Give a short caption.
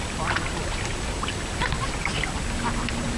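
Lake water lapping and splashing at the shore, with scattered short sharp splashes and clicks.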